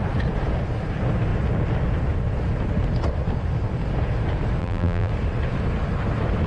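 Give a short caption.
Steady wind noise rushing over the microphone of a camera carried on a road bicycle during a group ride, with a few faint clicks along the way.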